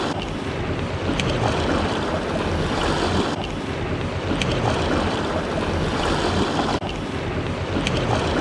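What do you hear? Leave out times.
Sea washing against the rocks, with wind noise on the microphone; a steady rush of noise.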